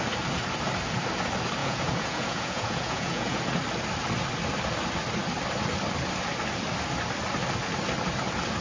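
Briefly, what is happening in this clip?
Small waterfall splashing over rocks into a forest stream.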